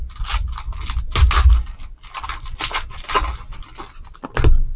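A 2019-20 Donruss Optic basketball card pack wrapper being torn open and crinkled by hand: a run of irregular crackles and rips, with one sharp loud tear near the end.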